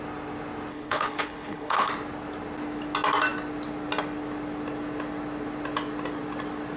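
Metal spoon stirring in a ribbed glass bowl, clinking against its sides in scattered taps, with the loudest clusters about one, one and a half and three seconds in and only a few light taps later. A faint steady hum runs underneath.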